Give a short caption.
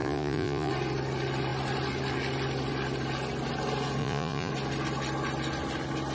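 Helicopter hovering low on its landing approach, its rotors and engine making a steady drone.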